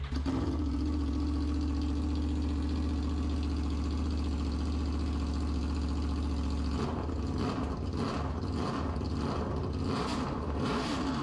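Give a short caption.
Aprilia Tuono V4 1100's V4 engine running very loud through a straight pipe with no muffler.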